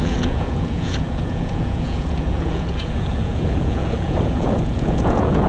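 Wind buffeting the microphone over the steady low hum of a fishing boat's engine. Sea water washing against the hull grows louder in the second half.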